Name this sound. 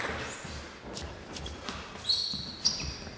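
table tennis ball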